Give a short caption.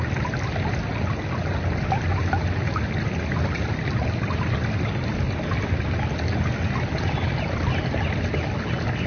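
Shallow, rocky creek flowing over stones, a steady babbling and trickling wash.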